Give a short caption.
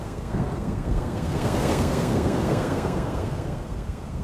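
Sea waves breaking and washing against rocks.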